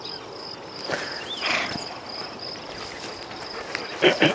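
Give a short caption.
Crickets chirping in a steady, fast pulsing rhythm.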